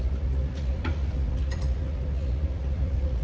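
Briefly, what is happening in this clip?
Steady low hum of a restaurant dining room with a faint constant tone, broken by a few light clicks of chopsticks and utensils against bowls and dishes.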